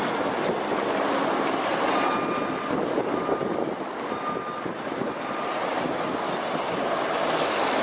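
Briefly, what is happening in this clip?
City street traffic noise as a MAN F2000 truck pulling a drawbar trailer drives past, with wind on the microphone.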